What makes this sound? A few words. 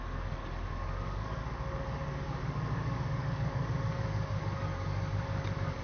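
vehicle engine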